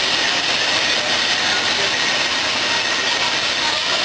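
Loud, steady hiss of steam from a GWR 5101 Class prairie tank locomotive standing in steam, with a faint thin whistle-like tone running through it.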